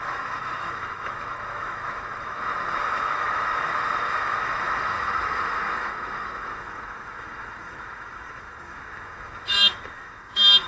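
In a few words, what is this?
motorcycle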